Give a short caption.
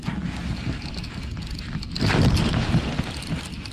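Low rumbling wind and handling noise on the microphone.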